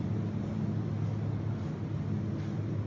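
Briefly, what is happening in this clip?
Cool-room refrigeration unit running, its evaporator fans giving a steady low hum.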